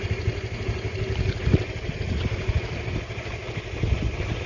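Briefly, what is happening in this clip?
A small engine idling steadily, a low rumble.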